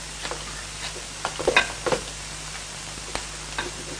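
Scattered light taps and scrapes of a utensil against a metal saucepan as food is scraped out of it onto plates, over the steady hum and hiss of an old film soundtrack.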